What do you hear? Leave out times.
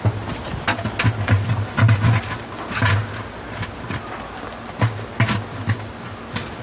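Irregular hollow plastic knocks and clunks of a submersible pond pump and its PVC union fitting being handled and seated inside a plastic pond skimmer housing.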